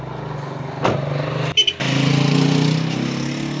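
A car engine running steadily at idle after its loose battery terminal was tightened, with a sharp click about a second in and a short knock just before two seconds, after which the running sound is louder.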